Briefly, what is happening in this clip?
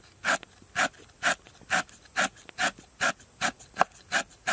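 A kitchen knife chopping on a wooden cutting board.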